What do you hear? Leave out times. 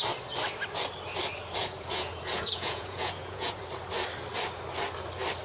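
Hedgehog snuffling as it forages.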